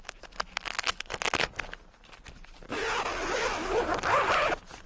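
The door zipper of a Quechua MH100 tent being pulled open. A quick run of rasping strokes comes first, then a longer, louder rasp from about three seconds in.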